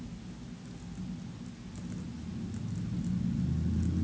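Low rumbling noise that grows steadily louder toward the end, with a few faint scratches of a pen writing on paper.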